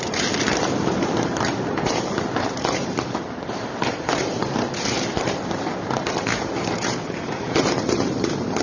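Fireworks going off in a continuous barrage of rapid bangs and crackles.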